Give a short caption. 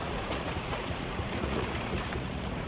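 Wind buffeting the microphone in a steady rushing noise, over the distant sound of a gas-turbine jetfoil ferry running at speed on its foils.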